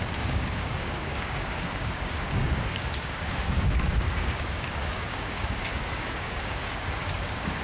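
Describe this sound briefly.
Heavy rain falling steadily on a city street, a continuous hiss.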